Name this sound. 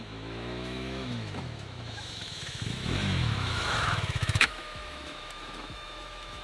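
motorcycle engine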